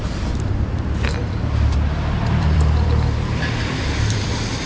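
A car passing on the wet street: its engine rumble swells to a peak a few seconds in and fades, with tyre hiss on the wet road. A few light crinkles and clicks from a plastic camera rain cover.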